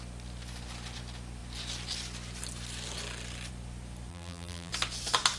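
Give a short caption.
Handling noise from small metal record-player motor parts, a shaft and pulley being worked by hand.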